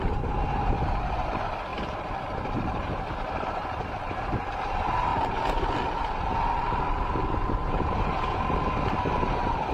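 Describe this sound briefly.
Motorcycle running while riding along a rough dirt road, engine and road noise steady.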